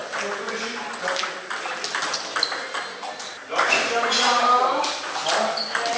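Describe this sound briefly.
Table tennis ball clicking back and forth between paddles and the table in rallies: runs of sharp, quick clicks with short gaps between points.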